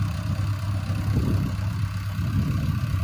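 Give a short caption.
Mahindra Arjun tractor diesel engines running with a steady low hum.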